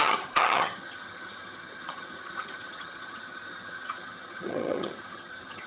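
Two sharp clinks of kitchenware against a stainless steel stockpot, close together just after the start, then a soft slosh as a silicone spatula goes into the broth about four and a half seconds in.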